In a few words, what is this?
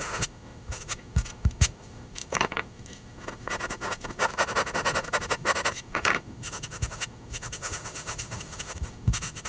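pastel on paper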